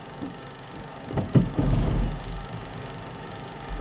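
Lockheed F-104S landing gear retracting under hydraulic pressure: a cluster of heavy mechanical clunks and rattles about one and a half seconds in, and another sharp clunk at the very end as the gear comes up. A steady machinery hum runs underneath.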